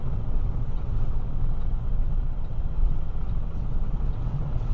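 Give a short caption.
Semi-truck's diesel engine running with a steady low drone while the truck moves slowly, heard from inside the cab.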